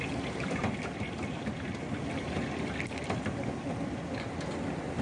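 Large paratha deep-frying in ghee in a big karahi: a steady loud sizzle and bubbling of the hot fat, with a few short metal clicks of a ladle against the pan.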